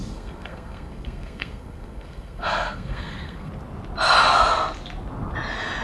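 A girl gasping for breath: three sharp, breathy gasps, about two and a half, four and five and a half seconds in, the middle one loudest.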